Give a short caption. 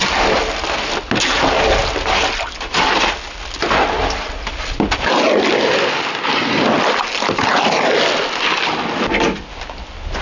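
A long-handled hoe chopping and scraping through wet mortar in a plastic sled tub, with repeated knocks and scrapes.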